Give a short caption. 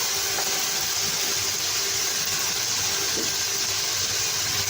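Potato strips for French fries deep-frying in hot oil.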